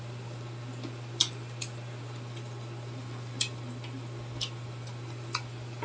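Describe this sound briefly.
Close-up chewing and crunching of crispy-fried pork innards, with scattered sharp crackles.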